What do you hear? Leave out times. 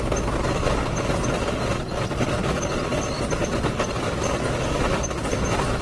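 Small wheels of a hand-pushed cart rolling over road pavement, giving a steady rattling rumble.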